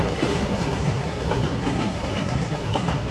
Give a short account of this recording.
pedestrian bridge, different trains, bikers, pedestrian, flies and a dog passing at different speeds on a late spring evening, nice weather.